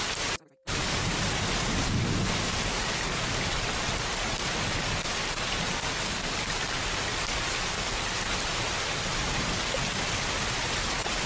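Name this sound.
rain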